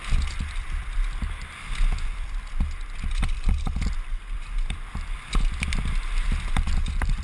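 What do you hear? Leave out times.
Wind buffeting the microphone of a helmet-mounted camera on a fast downhill mountain-bike run, with rattles and knocks from the bike as it hits bumps on the dirt trail.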